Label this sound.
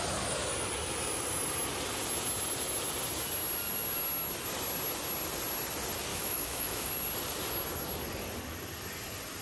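jet engine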